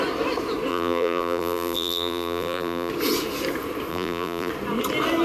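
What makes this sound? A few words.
voices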